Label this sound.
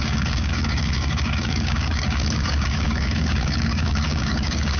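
powerboat engine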